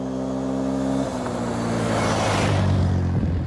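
A four-wheeler (ATV) engine approaches at speed and passes close by. The engine note drops suddenly about a second in, and it is loudest about two and a half seconds in, with a rush of tyre and gravel noise, then fades away.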